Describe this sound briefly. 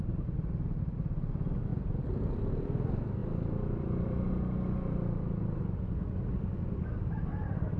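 Motorcycle engine running on the road.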